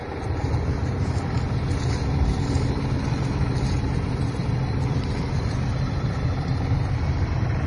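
Tractor diesel engines running steadily with a low, even rumble.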